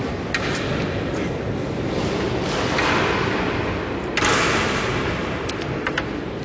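Carrom striker shot: sharp wooden clacks as the striker hits the carrom men, a close pair of clicks about two-thirds of the way through. A few other single clicks sound over steady background noise in the hall.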